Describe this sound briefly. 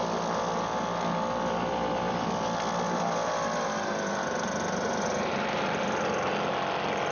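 British Seagull Forty Plus single-cylinder two-stroke outboard motor running in a bin of water.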